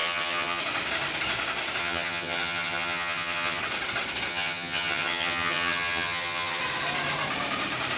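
Starter motor cranking the Mazda RX-8's 1.3-litre rotary engine steadily, in clear-flood mode, without it firing. The engine is flooded and has low compression.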